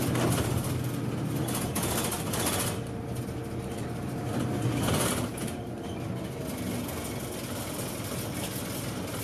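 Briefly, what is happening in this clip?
Bus engine running and road noise heard from inside the cabin of a route bus on the move.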